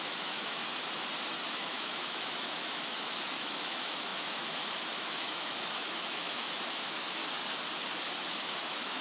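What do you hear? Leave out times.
Small waterfall pouring into a rock pool: a steady, unbroken rush of falling water.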